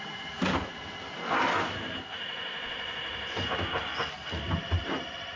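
Scale RC excavator at work in a dirt pile: a steady high whine from its pump, with a scraping rush of soil about one and a half seconds in and a few knocks and soft thuds from the bucket and arm.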